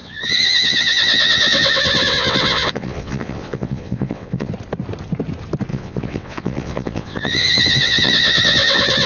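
A horse whinnying twice, each a long quavering call that falls in pitch, over a continuous run of galloping hoofbeats.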